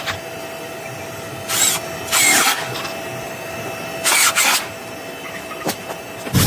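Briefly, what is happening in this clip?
Cordless drill driving screws through a steel angle bracket into a wooden board.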